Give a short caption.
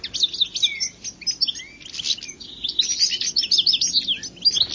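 European goldfinch twittering and singing.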